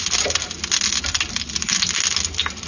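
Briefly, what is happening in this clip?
Orange bell pepper being cut up, a run of irregular crisp crunches and clicks.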